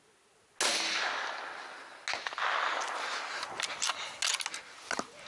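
A single rifle shot about half a second in, its report fading away over a second or two, followed by a string of sharp clicks and knocks.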